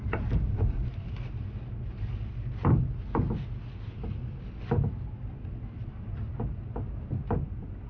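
Kitchen knife cutting raw pork on a wooden cutting board, giving sharp knocks at irregular intervals, over a steady low rumble.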